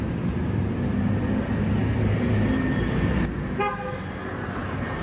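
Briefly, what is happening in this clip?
Steady street traffic rumble.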